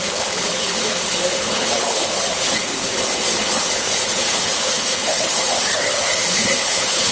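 TPM 18K high-speed pad printer for tin wine capsules running, a steady hissing machine noise with a faint held tone about five and a half seconds in.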